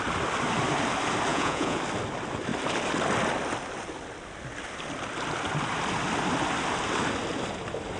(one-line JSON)
{"title": "St.Peter's Pool, Delimara, Marsaxlokk, Malta - waves", "date": "2017-04-05 13:15:00", "description": "light waves at St.Peter's Pool, Delimara, Malta\n(SD702, AT BP4025)", "latitude": "35.83", "longitude": "14.56", "timezone": "Europe/Malta"}